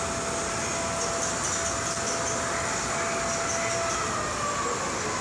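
Model trains running on a large model railroad layout: a steady blend of train running sounds and hall noise. A thin held tone sounds for about the first four seconds, and a faint falling tone follows.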